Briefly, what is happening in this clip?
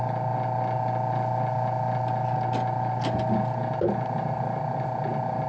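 The eight-cam electric motor and cam mechanism of a 1920s magician automaton running with a steady hum and whine. A few sharp clicks from the mechanism come as the figure moves.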